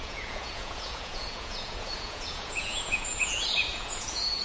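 Outdoor ambience of birds chirping and singing over a steady background hiss and low rumble. A run of short, quick chirps comes in the second half, with higher calls near the end.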